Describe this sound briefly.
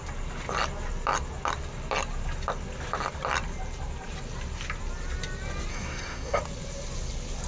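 Minced garlic frying in hot oil in a nonstick pan.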